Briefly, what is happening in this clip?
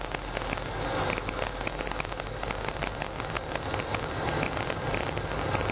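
Tyre and road noise heard from inside a car driving on a snow-covered road: a steady, crackly hiss with a faint high-pitched tone over it.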